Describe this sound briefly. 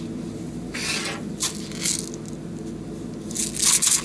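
A small plastic tub being handled and its lid pried open: a few short crinkling, scraping noises.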